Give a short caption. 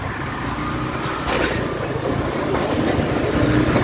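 Motorcycle engine running with road and wind noise while riding pillion through city traffic.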